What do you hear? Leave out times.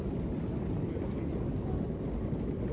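Muddy floodwater rushing through a rocky, gravel-strewn riverbed, heard as a steady deep rumble.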